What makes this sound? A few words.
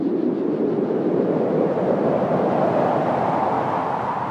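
sound effect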